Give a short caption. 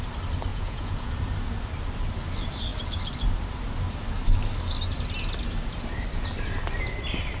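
Several songbirds singing.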